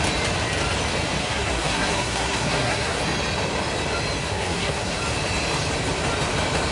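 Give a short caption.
Covered hopper cars of a Norfolk Southern grain train rolling past, a steady, loud rumble of steel wheels on the rails.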